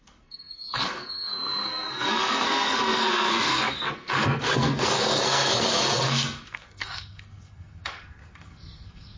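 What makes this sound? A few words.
cordless drill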